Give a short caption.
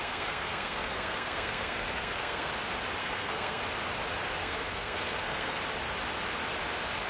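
Steady, unchanging hiss of background noise.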